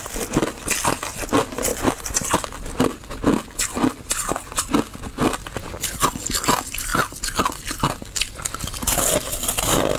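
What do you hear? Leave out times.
Crushed ice being bitten and chewed close to a lapel microphone.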